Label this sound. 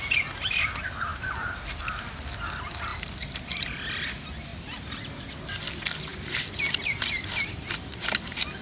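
spoon and pot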